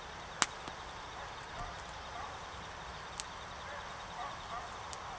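Wood fire crackling in a small fire stand: a steady low hiss with a few sharp pops, the loudest about half a second in.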